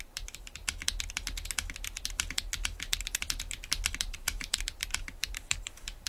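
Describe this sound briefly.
Continuous fast typing on a KBMG68Pro (FK680 Pro) gasket-mount mechanical keyboard in an acrylic case, with prelubed Akko Lavender switches and PBT keycaps. The keystrokes come dense and quick.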